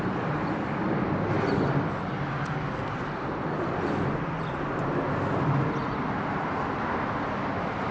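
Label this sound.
road traffic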